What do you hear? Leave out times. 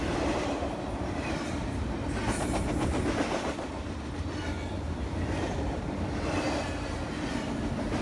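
Double-stack intermodal freight train of container-laden well cars passing at close range: steady rumble of steel wheels on rail with repeated clickety-clack as wheelsets cross rail joints.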